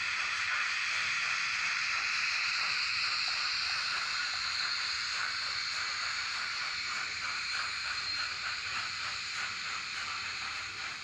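N-scale model train of double-deck coaches rolling past close by on the track: a steady rushing hiss with rapid faint clicking from the wheels, easing slightly toward the end as the train moves away.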